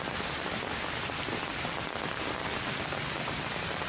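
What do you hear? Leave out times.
Heavy rain falling steadily on tree foliage, a dense hiss full of tiny drop patters.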